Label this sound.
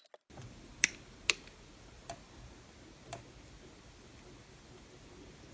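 hair dryer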